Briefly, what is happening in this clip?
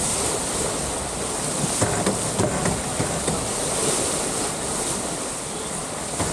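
Wind buffeting the microphone and water rushing along the hull of a sailing yacht under way.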